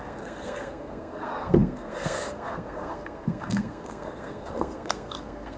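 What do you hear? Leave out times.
Close-up chewing of saucy grilled chicken, soft and wet.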